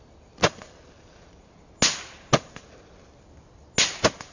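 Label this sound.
Roman candle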